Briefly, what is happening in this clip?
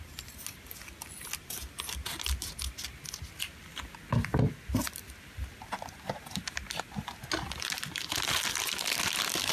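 Clear plastic bag crinkling and rustling as it is handled and pulled away from a small plastic figure, in bursts.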